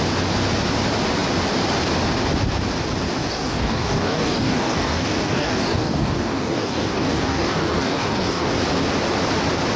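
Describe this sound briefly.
Heavy surf breaking, a loud steady wash of noise, with wind and passing road traffic mixed in.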